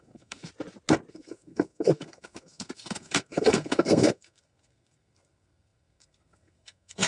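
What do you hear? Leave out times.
A knife scraping and paper tape crinkling against a foil-covered tin, heard as short, irregular scrapes and taps.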